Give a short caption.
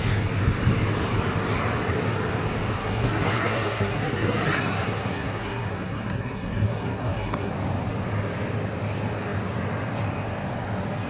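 Bombardier CS100 jet taxiing.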